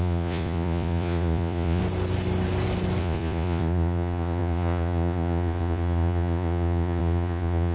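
Electric arc welding of steel joist bridging: the arc crackles and sizzles for about the first four seconds, then cuts off. A steady low hum runs underneath throughout.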